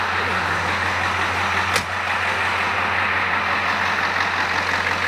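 Ford 7.3-litre IDI diesel engine idling steadily just after a start, driving the belt-driven vacuum pump under test, with one sharp click about two seconds in. The pump is pulling strong vacuum, around 26 to 27 inches on the gauge, a sign it is now working.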